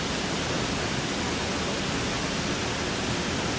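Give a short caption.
Steady hiss of room tone in a lecture room.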